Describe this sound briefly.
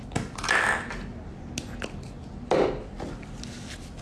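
YD Blink Pro X24 permanent-makeup pen running at 4 volts, a steady high whine with fast, even ticking as the needle shades pigment into practice skin.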